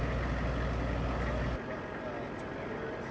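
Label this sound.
truck engine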